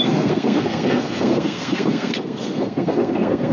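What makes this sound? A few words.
boat motor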